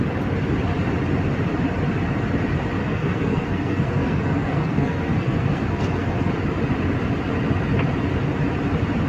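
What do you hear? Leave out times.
Steady cabin noise of a jet airliner in cruise, turbofan engines and airflow over the fuselage, heard from a window seat beside the engine. It is a deep, even rush with a faint steady whine in it.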